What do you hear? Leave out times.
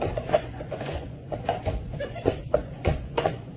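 Irregular knocks and clatter of things being handled by a monkey in a kitchen sink.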